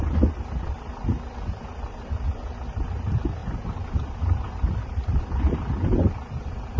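Wind buffeting a phone's microphone outdoors, heard as irregular low rumbling gusts and thumps.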